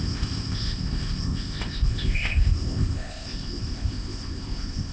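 Insects trilling outdoors in one steady, high, continuous drone over a low rumble. A short falling call is heard about two seconds in.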